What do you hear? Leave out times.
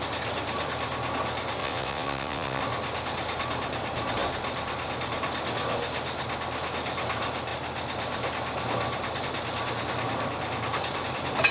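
Heavy diesel engine running steadily.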